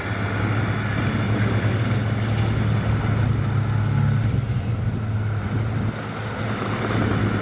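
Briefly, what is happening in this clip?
Heavy diesel engine of an earthmoving machine running steadily.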